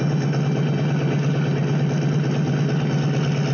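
Drag-race cars' engines idling: a steady, unchanging low drone.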